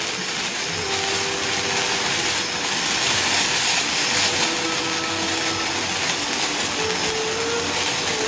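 Boomer assorted ground fountain firework spraying sparks with a steady loud hiss and crackle, overlaid by wavering whistling tones that step and glide in pitch.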